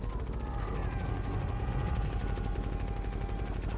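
Rapid, continuous movie gunfire, a dense unbroken stream of shots, with a steady held tone running over it.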